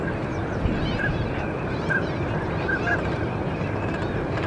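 A large flock of wild ducks calling on a wetland pond: a steady din of many birds, with a few short, clear calls standing out above it.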